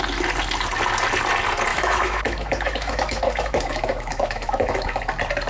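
Cherry and honey mead must poured from a stainless steel stockpot into a plastic brew bucket: a continuous splashing pour with many small irregular splashes.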